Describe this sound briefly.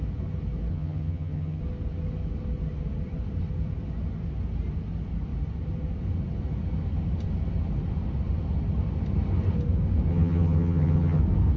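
Cabin noise aboard an Airbus A380 on the ground.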